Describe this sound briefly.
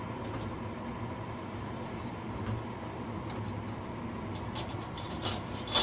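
Metal pots, pans and utensils clinking and knocking now and then, over a steady background hum.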